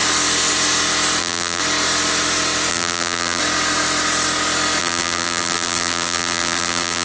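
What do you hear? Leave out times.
Air compressor running steadily under the hiss of a gravity-feed paint spray gun spraying paint, really loud. The hiss eases off and comes back several times as the trigger is released and pulled again.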